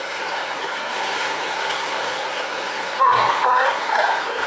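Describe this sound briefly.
Steady rushing and lapping of water in a polar bear's pool.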